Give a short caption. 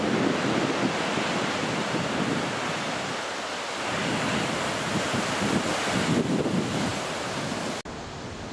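Heavy storm surf breaking and churning over rocks: a continuous wash of waves and whitewater, with wind buffeting the microphone.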